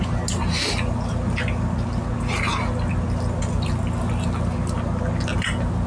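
Wet chewing and lip-smacking of people eating rice and saucy meat with their hands, with a louder smack about a second in and a sharp click near the end, over a steady low hum.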